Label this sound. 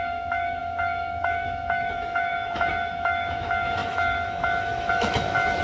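train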